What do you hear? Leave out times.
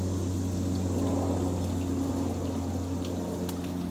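Cold spring water pouring and splashing as a man scoops it up to wash himself, over a steady low hum.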